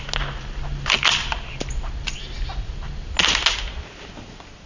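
Ruger 10/22 with a KG-Made EOS-22 integrally suppressed barrel firing subsonic .22 LR, very quiet: two shots, about a second in and about three and a half seconds in, each a short double crack. Faint bird chirps.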